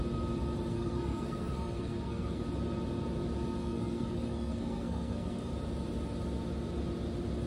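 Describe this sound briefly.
The hydraulic power unit of a scrap metal baler running steadily: an even machine hum with several constant whining tones and no change in pitch.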